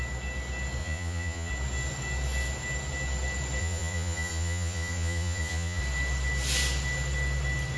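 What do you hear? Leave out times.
Metra commuter train running close by: a heavy low rumble.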